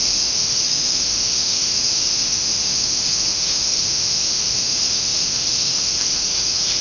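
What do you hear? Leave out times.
Steady, high-pitched buzzing of an insect chorus that does not let up.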